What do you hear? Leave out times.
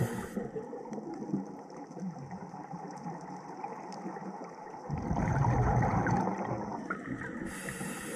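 Scuba diver breathing through a regulator underwater.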